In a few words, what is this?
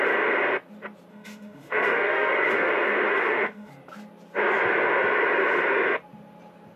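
CB radio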